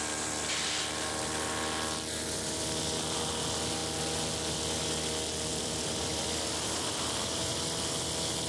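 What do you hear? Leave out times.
Paramotor engine and propeller running steadily at cruise in flight, with a rush of air over the microphone.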